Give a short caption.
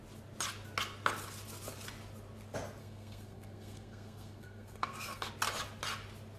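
A metal spoon scraping and clinking against a black oven tray as chopped tomato and red onion are stirred and spread.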